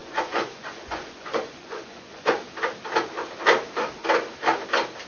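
Irregular light clicks and ticks of plastic and metal parts inside a partly dismantled Kyocera laser printer being worked loose by hand, a few per second and stronger after about two and a half seconds.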